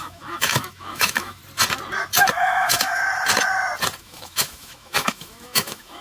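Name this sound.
hoe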